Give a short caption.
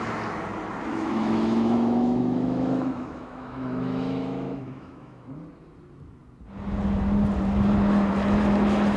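Audi R8 V10 Spyder's naturally aspirated 5.2-litre V10 engine and exhaust as the car is driven hard: the engine note climbs in pitch under acceleration and drops back off throttle several times.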